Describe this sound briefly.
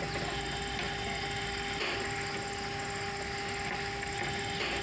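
Scattered light clicks and rubbing as electrical wires are worked up into the bottom of a plastic solar combiner box by hand, over a steady faint high-pitched whine.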